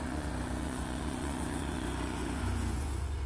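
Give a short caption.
Engine of a portable band sawmill running fast with the blade spinning and a high hiss.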